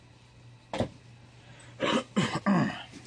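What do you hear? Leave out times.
Comic books and a corrugated cardboard shipping box being handled.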